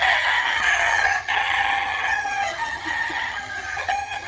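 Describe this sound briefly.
Many gamecock roosters crowing over one another with clucking, the calls overlapping almost without pause apart from a couple of short lulls.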